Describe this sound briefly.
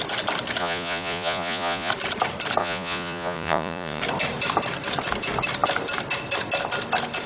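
Whisk beating thick semolina batter in a glass bowl: fast, rhythmic clicking of the whisk against the glass with the wet slap of the batter.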